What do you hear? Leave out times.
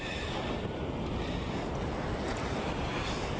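Wind buffeting the microphone at the sea's edge, a steady loud rumble over the wash of small waves on the rocks.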